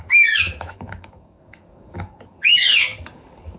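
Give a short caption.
Alexandrine parakeet giving loud, harsh squawks, each dropping in pitch: three in quick succession.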